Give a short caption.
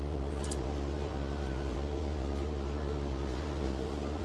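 An engine runs steadily at a constant speed.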